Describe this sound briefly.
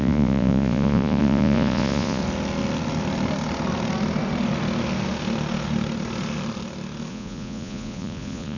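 Several racing kart engines running at speed as the karts lap a dirt oval.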